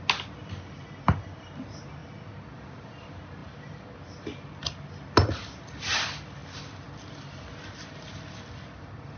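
A few sharp knocks and clicks of a baker's tools and hands on a work table as patyr dough is stamped and scored, with a brief swish about two-thirds of the way in, over a low steady room hum.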